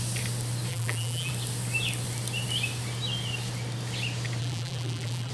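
Small birds chirping on and off over a steady low hum.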